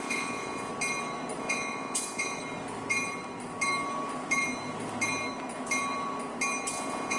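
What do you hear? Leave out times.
Diesel locomotive B&O 3802 rolling slowly past with its bell ringing over and over at an even pace, over the low rumble of its diesel engine. There are a few sharp clicks along the way.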